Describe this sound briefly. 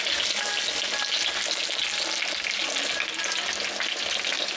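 Breaded ground-meat patties and sliced onions sizzling in hot oil in a nonstick frying pan, a steady dense crackle, with a wooden spatula scraping and pushing the patties about.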